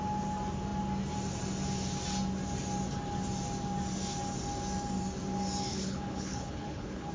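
Suburban electric train moving slowly past at close range: a steady high whine and a low hum run throughout, with short bursts of hiss from the wheels and running gear about three times.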